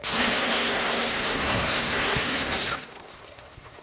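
Grape juice gushing from a tipped aluminium pot into a plastic barrel: one loud, even pour that starts abruptly and stops just as abruptly after about two and a half seconds.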